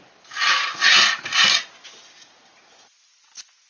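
Fabric scissors cutting through layers of cotton fabric: three short cuts in quick succession about a second in, then a single small click near the end.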